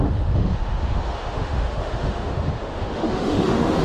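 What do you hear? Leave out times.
Surf breaking and washing over a cobble beach, with wind buffeting the microphone.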